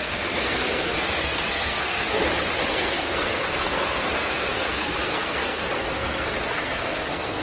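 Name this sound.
waterfall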